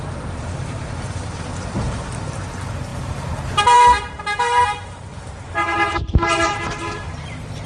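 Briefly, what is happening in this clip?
Vehicle horns honking.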